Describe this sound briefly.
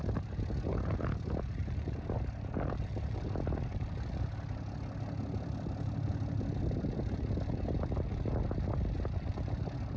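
Strong wind, about 30 miles an hour, buffeting the microphone: a loud, rough rumble that rises and falls in gusts.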